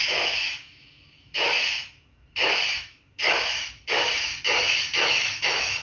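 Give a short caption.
Lenz O-scale model of steam locomotive 98 861 pulling away.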